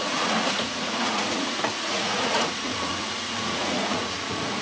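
Cordless stick vacuum cleaner running steadily on a hard floor: a constant rush of air with a faint steady whine, and a couple of light knocks as the head is pushed along the wall.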